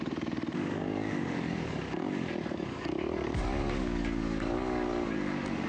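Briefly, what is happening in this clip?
Dirt bike engine being ridden around a motocross track.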